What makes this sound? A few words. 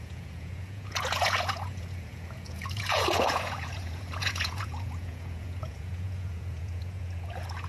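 water splashing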